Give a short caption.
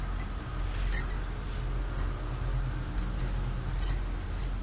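Bangles on a wrist clinking and jingling lightly as the hands rub and move, in short scattered clusters several times over, above a faint low hum.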